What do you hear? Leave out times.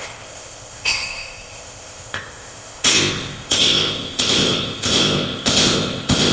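Hand hammer striking a handled slitting chisel driven into a red-hot steel bar on an anvil, hot-splitting the bar before a square punch is driven through. Scattered single ringing blows.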